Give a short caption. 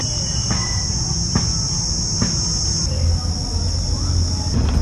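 A steady, high-pitched insect chorus that steps up and down in level a few times.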